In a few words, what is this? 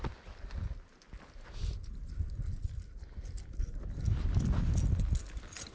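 footsteps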